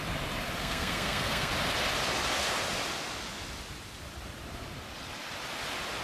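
Small waves breaking and washing up a sandy beach, one surge swelling about two seconds in and another near the end, with wind rumbling on the microphone.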